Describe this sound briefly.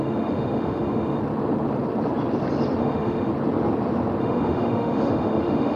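Steady road and engine noise heard inside a moving car's cabin.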